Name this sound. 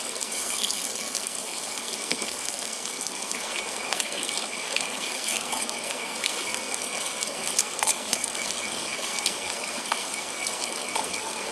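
frying bacon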